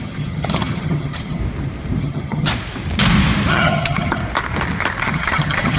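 Drill rifles handled in unison by an exhibition drill platoon: a few light clacks, then one loud sharp crack about three seconds in as the rifles come down together. A short shout follows, and scattered clapping starts near the end.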